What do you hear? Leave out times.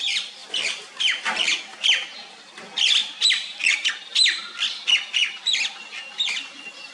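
High-pitched animal calls: many short, sharp chirps and squawks in quick runs.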